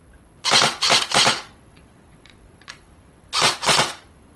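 Snow Wolf M3A1 grease gun airsoft electric gun firing two short full-auto bursts of rapid clicks, one about half a second in and another near the end.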